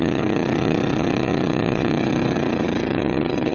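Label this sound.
model airplane engine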